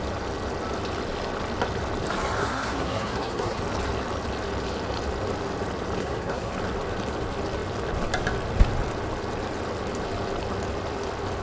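Thick beef and chana dal curry simmering in a steel pot, a steady bubbling hiss, while a wooden spatula stirs it, with a few soft scrapes and knocks against the pot.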